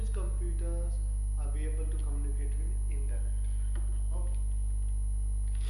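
Steady low electrical mains hum, the loudest thing throughout, from the recording's audio chain, with a thin steady high whine above it and a faint voice underneath.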